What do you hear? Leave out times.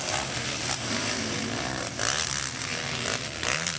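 Several racing ATV engines revving hard around a dirt track. The pitch rises and falls again and again as the riders accelerate and back off over the jumps.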